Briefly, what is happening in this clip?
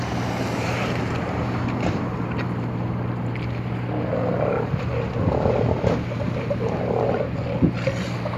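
A colony of South American sea lions calling.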